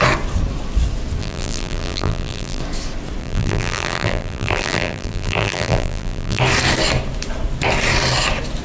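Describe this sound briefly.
Kitchen knife chopping a green capsicum on a wooden cutting board.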